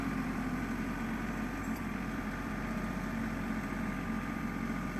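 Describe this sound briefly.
Compact diesel tractor engine running steadily under load while it pulls a rear box blade across loose dirt.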